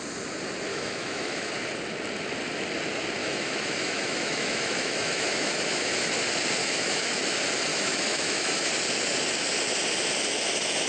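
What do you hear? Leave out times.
Magma Monster silver fireworks fountain, a 6-metre ground volcano, hissing steadily as it sprays sparks.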